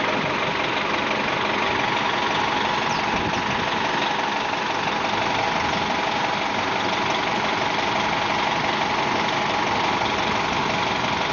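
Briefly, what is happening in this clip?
Diesel engines of NovaBus RTS-06 city buses (Detroit Diesel Series 50) running in close street traffic.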